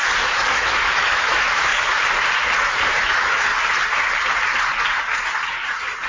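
Audience applauding, holding steady and then dying away near the end.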